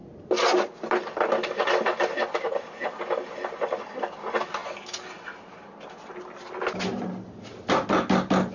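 Homemade wooden bench vise worked by hand: a sharp clack, then a run of small clicks and rattles as the handle on its metal hub is spun and the threaded screw turns, ending in several sharp knocks near the end.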